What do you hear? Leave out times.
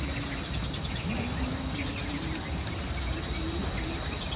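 Steady high-pitched insect drone of the kind cicadas or crickets make, with a few bird chirps over it. A low, even background noise runs underneath.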